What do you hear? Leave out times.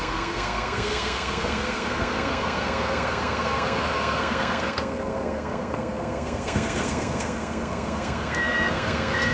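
Track maintenance machine working the ballast.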